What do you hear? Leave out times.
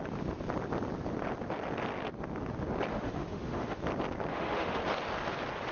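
Steady wind buffeting the microphone aboard a small boat under way, with the boat's running and water noise beneath it.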